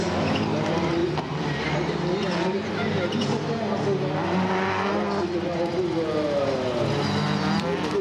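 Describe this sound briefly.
Touring autocross race cars' engines running hard on a dirt track, several engine notes rising and falling as the cars rev, shift and pass.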